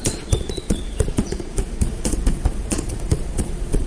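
Typing on a computer keyboard: a quick, irregular run of key clicks, several a second, as a line of text is entered.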